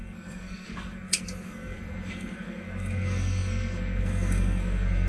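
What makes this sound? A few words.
wire cutters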